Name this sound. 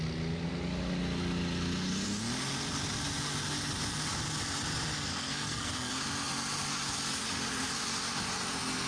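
tractor engine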